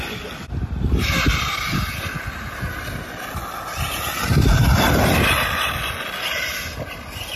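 Radio-controlled off-road buggy driving around a dirt track, its motor whining and shifting in pitch as it speeds up and slows. There is a louder rumble about four and a half seconds in.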